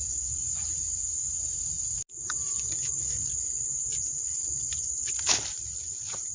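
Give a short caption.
Steady high-pitched drone of insects.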